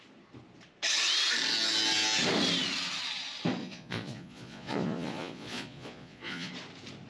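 Angle grinder run in one short burst of about a second and a half against sheet steel, a loud hissing grind with a motor whine that falls as the disc spins down. A few scattered knocks of metal being handled follow.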